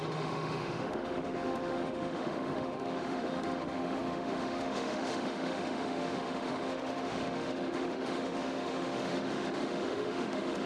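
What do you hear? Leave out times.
Potato-handling machinery running steadily: the hopper's conveyor drive hums while the load of potatoes shifts on the belt, with a few light knocks.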